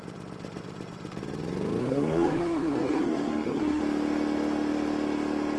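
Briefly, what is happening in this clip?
Small Energizer portable inverter generator engine running.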